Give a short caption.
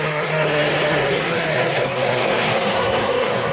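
Race boat engines running at full throttle as the boats pass.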